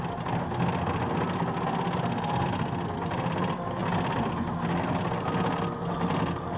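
Wild mouse roller coaster car running along its steel track, with a steady rumble of wheels.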